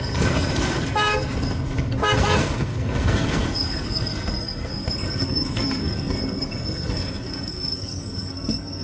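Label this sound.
car horn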